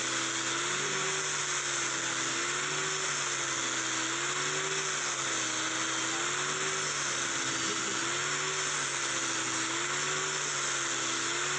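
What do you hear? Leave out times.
Angle grinder running with a wire cup brush against the cast aluminium housing of an electric forge blower, scrubbing it clean: a steady whine with a slight rhythmic waver in pitch over a continuous rasping scrape.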